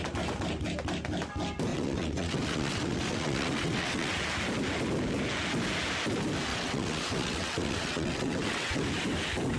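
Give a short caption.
Fireworks going off close overhead: a continuous rapid barrage of bangs and crackling.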